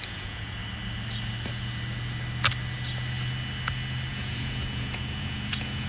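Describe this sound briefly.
Steady outdoor background noise with a faint, steady high-pitched whine.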